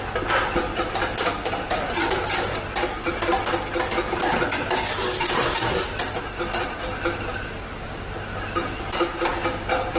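Wire whisk clicking and scraping against the sides of a stainless steel saucepan, beating pastry cream over low heat as it thickens. The strokes come quick and uneven and ease off briefly in the second half.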